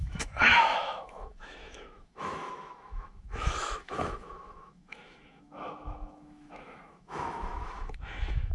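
A climber's heavy breathing, a run of quick breaths about one a second, easing for a couple of seconds midway before picking up again.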